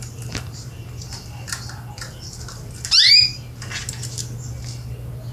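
Caged canaries making soft high chirps and small ticks throughout, with one loud call of quickly rising notes a little past the middle.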